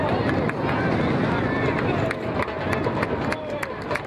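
Distant shouting voices of rugby players and spectators over a steady outdoor rush of noise. From about two seconds in, a quick run of sharp clicks comes through.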